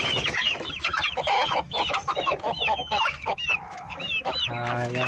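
A flock of young chickens peeping and clucking, many short high falling calls overlapping one another, thinning out toward the end.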